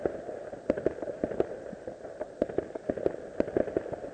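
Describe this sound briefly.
Fireworks and firecrackers going off in many irregular, overlapping pops and cracks over a continuous rumble.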